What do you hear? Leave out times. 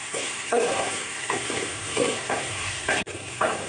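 Sliced onions frying in hot oil with a steady sizzle, while a wooden spatula stirs them, scraping and tapping against the nonstick kadai at irregular moments.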